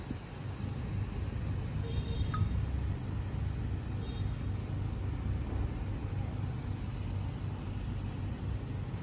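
Steady low background rumble with a few light metallic clinks as stainless steel tubes are handled and fitted together.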